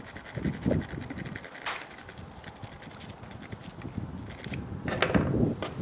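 A small copper wire brush scrubbing carbon off an AR-15 firing pin: fine, rapid scratching strokes for about five seconds. Near the end, louder handling knocks as parts are moved on the bench.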